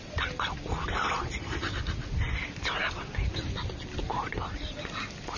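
Hushed human voices, whispering in short, scattered bursts.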